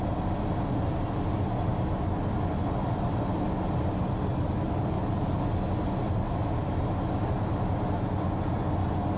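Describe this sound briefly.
Freight train's hopper cars rolling past on the rails.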